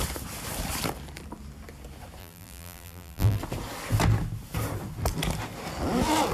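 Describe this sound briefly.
A black padded case being handled and unzipped: zipping, rustling and scraping.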